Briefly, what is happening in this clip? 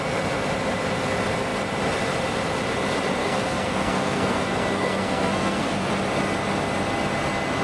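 Claas Lexion combine harvester working with a Shelbourne RSD stripper header: a loud, steady mechanical noise of the running machine.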